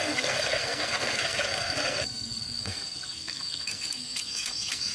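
Water splashing as a face is washed with handfuls of water, cutting off abruptly about two seconds in. A steady high insect drone runs throughout, and a series of sharp clicks begins near the end.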